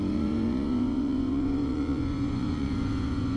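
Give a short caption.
Ducati Streetfighter V4S's 1103 cc V4 engine under way at a steady cruise.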